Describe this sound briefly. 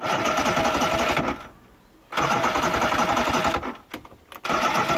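Johnson V4 two-stroke outboard being cranked by its electric starter: a quick blip.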